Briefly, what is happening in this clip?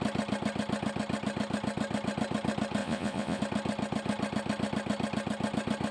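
Small single-cylinder air-cooled diesel engine running steadily, its firing pulses coming in an even, rapid rhythm without rising or falling.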